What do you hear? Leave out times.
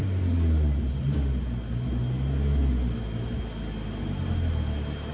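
Mazda RX-7's turbocharged, bridgeported rotary engine idling on the dyno with a lumpy, uneven note. Its pitch wanders up and down.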